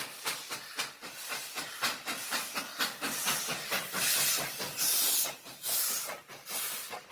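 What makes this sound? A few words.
steam locomotive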